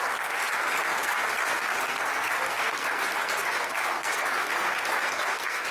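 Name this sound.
applause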